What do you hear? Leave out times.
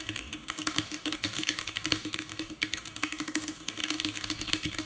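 Fast typing on an ASUS ROG Falchion compact mechanical keyboard with Cherry MX Red linear switches, making a rapid, continuous run of key clacks as the keys bottom out.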